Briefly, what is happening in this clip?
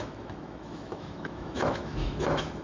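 Chinese cleaver chopping peeled bamboo shoot into chunks on a cutting board: about fifteen sharp knocks at an uneven pace.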